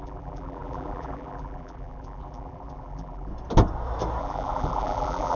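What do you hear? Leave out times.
Vehicle engine running steadily, heard from inside a car, with faint regular ticking.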